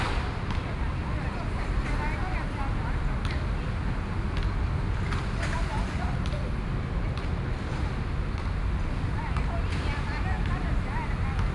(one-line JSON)
{"title": "Taoying Rd., Taoyuan City - In the park", "date": "2013-09-11 07:44:00", "description": "in the Park, Traffic Noise, Woman talking, Play basketball, Sony PCM D50 + Soundman OKM II", "latitude": "24.99", "longitude": "121.32", "altitude": "97", "timezone": "Asia/Taipei"}